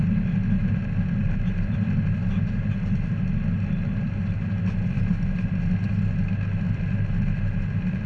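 Ikarus C42B ultralight aircraft's engine and propeller idling steadily at taxi power just after landing.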